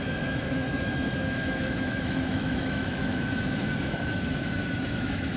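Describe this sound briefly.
Freight train rolling across a bridge: a steady rumble with a faint high whine that slowly drops in pitch.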